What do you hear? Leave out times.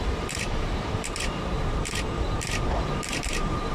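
Electric multiple unit approaching the station, heard as a faint steady whine, with about nine short, sharp hissing clicks at irregular intervals, some in close pairs.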